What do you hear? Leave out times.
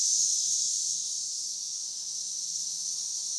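Dense chorus of periodical cicadas.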